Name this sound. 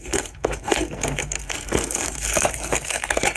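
plastic wrap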